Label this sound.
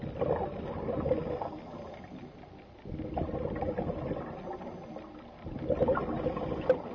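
scuba bubbles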